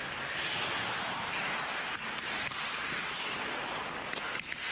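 Ice hockey play on the rink: a steady hiss of skate blades scraping the ice, with a few sharp clacks of sticks or puck about four seconds in.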